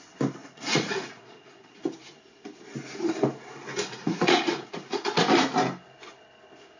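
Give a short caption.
Cardboard shoebox being handled and opened and a canvas sneaker lifted out.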